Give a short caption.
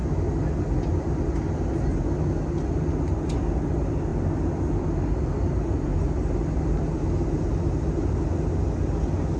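Steady cabin noise of an airliner on descent: engine and airflow rumble heard from inside the passenger cabin, strongest in the low range.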